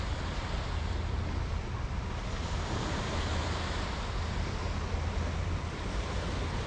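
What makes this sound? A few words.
wind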